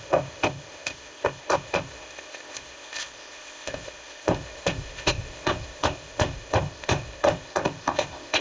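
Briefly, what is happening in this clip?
Hammering.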